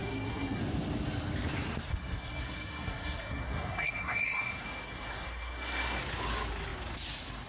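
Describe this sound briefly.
Fire truck siren wailing over steady road traffic: one long rise and slow fall, with the next rise beginning.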